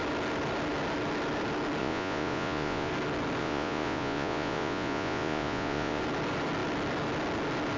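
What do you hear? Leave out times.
Triton bass boat's outboard motor running under way, loud and steady over a heavy rush of wind and water.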